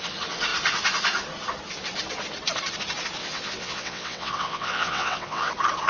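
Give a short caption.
Manual toothbrush scrubbing teeth through toothpaste foam.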